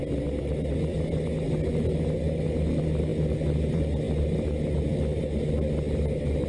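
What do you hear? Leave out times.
Steady engine and air noise inside the cockpit of a small aircraft, a dense low drone.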